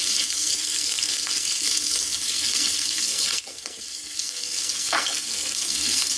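Whole shrimp sizzling steadily in hot olive oil in a frying pan. The sizzle drops briefly a little past halfway, and there is one sharp click about five seconds in.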